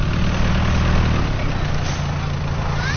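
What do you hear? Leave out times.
Van engine running as the van drives slowly toward the camera, a steady low hum.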